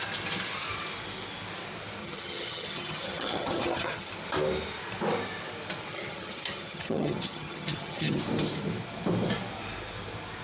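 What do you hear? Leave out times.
Irregular clicks and knocks of a computer power supply's sheet-metal case and circuit board being handled and fitted together.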